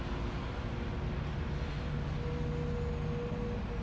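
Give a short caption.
Caterpillar tracked excavator's diesel engine running steadily under load as it works.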